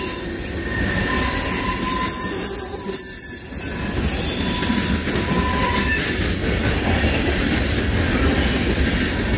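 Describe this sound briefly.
Freight train cars rolling past with a steady rumble of wheels on the rails, broken by thin, high-pitched wheel squeals that come and go.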